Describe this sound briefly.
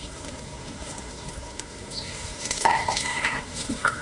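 A pot of gravy simmering at the boil.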